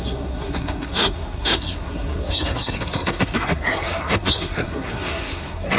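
High-pitched animal chirps and short gliding squeaks, mixed with several sharp clicks, over a faint low hum.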